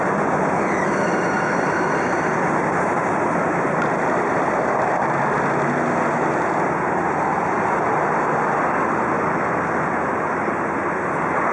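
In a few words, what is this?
boat wake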